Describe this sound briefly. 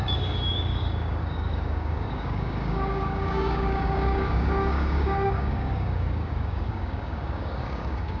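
Bajaj Pulsar NS125 motorcycle's single-cylinder engine running on the move.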